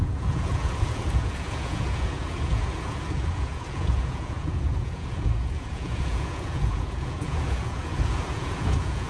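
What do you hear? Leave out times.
Heavy rain and gusting wind of a severe thunderstorm: a steady hiss over a deep, uneven rumble.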